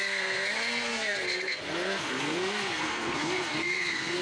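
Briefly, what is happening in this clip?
Sport motorcycle engine being revved hard.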